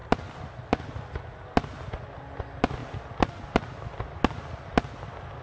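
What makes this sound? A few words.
fireworks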